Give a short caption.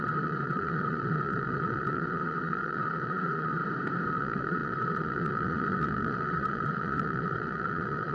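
Bicycle disc brakes dragging through a steep descent: semi-metallic pads giving their familiar rushing squeal against a Centerlock-mounted rotor, carried loud through the camera mount, over the rumble of the tyres on the road.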